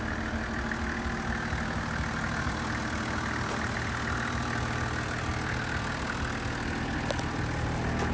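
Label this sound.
diesel engine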